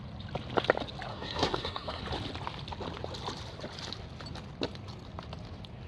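A dog wading in shallow river water, the water splashing and sloshing around its legs, with scattered clicks and knocks of stones underfoot.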